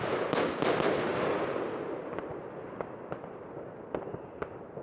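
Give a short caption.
Consumer firework batteries (cakes) firing: a dense, rapid string of bangs and crackles.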